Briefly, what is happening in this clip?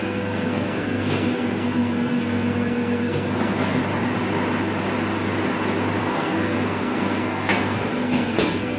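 Injection moulding machines running.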